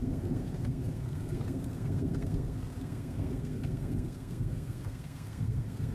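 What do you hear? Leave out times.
Rain falling with a low rumble of thunder, the rumble slowly easing off.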